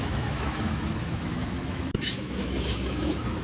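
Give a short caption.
Street traffic noise: a steady rumble of passing vehicles.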